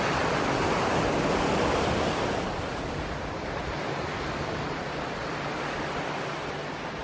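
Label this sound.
ocean waves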